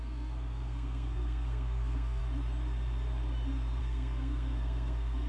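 Creality Ender 3 Pro 3D printer running a print: a steady fan hum and hiss, with its stepper motors whining in short tones that come and go as the print head moves.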